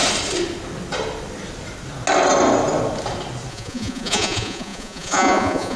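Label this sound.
objects set down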